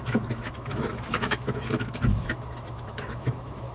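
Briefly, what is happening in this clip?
Plastic wire-harness connector and loose wires handled and pushed onto a circuit board's header pins.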